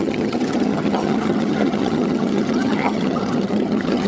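Engine of a motorized watercraft running steadily at low speed, a constant drone, with wind and water noise on the microphone.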